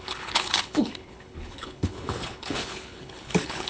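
Paper wrapping and packaging rustling and crinkling as it is handled and unwrapped, with several light clicks and taps.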